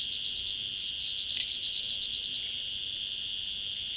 Koforidua, Ghana - Suburban Ghana Soundscapes 1
A part of field recordings for soundscape ecology research and exhibition.
Rhythms and variations of vocal intensities of species in sound.
Recording format AB with Rode M5 MP into ZOOM F4.
Date: 19.04.2022.
Time: Between 10 and 12 PM.